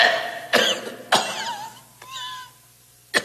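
A man coughing hard after a mock lion roar: a gruff vocal burst at the start, two sharp coughs about a half and one seconds in, and another cough near the end.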